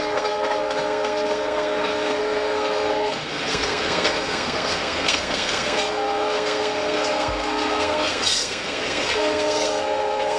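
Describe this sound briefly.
Passing passenger train's locomotive sounding a chime horn in a series of blasts that ends in the long, long, short, long grade-crossing signal, over the steady clickety-clack and rumble of the cars.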